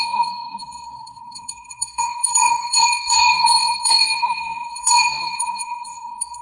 21.01.2009 13:50
kuhglocke, vermutlich aus dem touristenladen, mit der aufschrift "kleinwalsertal" / cowbell, probably from the tourist shop, with label "kleinwalsertal"
Berlin, Deutschland, 21 January 2009, 13:50